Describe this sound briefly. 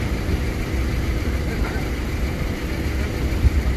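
A steady low rumble of vehicles, with a couple of brief louder bumps.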